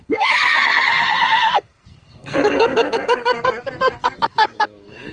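Horses whinnying: a shrill, quivering whinny of about a second and a half, then after a short gap a longer, lower, pulsing whinny that drops in pitch near the end. A few quick clicks come at the very start.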